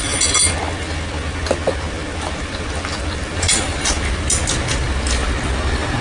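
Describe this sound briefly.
Close-miked eating sounds: wet chewing and lip smacks with scattered sharp clicks, some from metal chopsticks working through the noodles.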